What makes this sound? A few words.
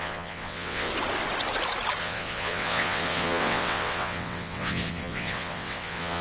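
ocean waves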